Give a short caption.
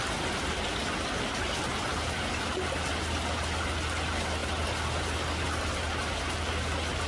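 Steady rain falling on a corrugated metal roof and trees, an even hiss of rain threaded with many small drop ticks.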